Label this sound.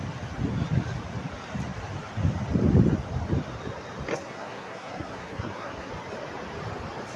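wind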